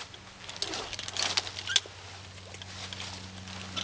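Climbing hardware clicking and clothing and rope rustling as a climber steps up in a foot ascender and weights the rope, with a cluster of sharp knocks about a second in and the sharpest near the middle.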